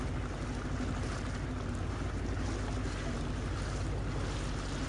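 Boat engine running with a steady low hum, with wind buffeting the microphone and sea noise.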